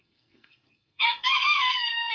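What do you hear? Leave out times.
Chickens clucking.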